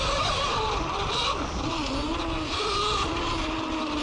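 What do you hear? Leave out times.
Electric motocross bike (Cake Kalk OR) ridden hard on a dirt trail. The electric motor's whine climbs and falls in pitch as the throttle is worked, over a steady rush of wind and tyre noise, with knocks and rattles from the bumps.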